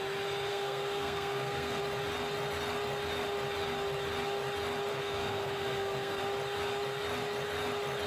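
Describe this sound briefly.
Electric hand mixer running steadily at one speed, a constant motor whine, its beaters whipping a thick cream-cheese, peanut-butter and whipping-cream frosting in a glass bowl.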